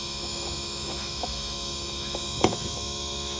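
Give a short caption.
Small DC motor running steadily on the output of a buck converter module, a constant electric hum.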